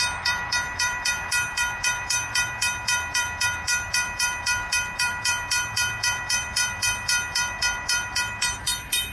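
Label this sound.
crossing bell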